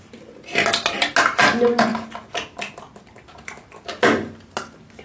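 Hard plastic toy head being handled: a cluster of clicks and knocks about a second in, then scattered ticks and one sharp knock near the end.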